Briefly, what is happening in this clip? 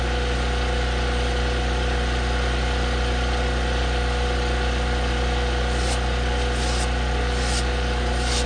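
A steady engine hum with unchanging tones, like an engine or generator idling.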